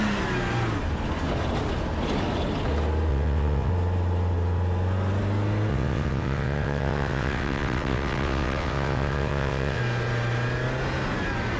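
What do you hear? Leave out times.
Porsche 944's four-cylinder engine under hard driving on a dirt rallycross course, heard from inside the cabin, its revs climbing, holding and dropping again and again as the car is pushed through the course.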